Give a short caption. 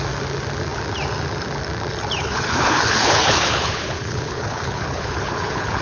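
Small waves washing onto the sand.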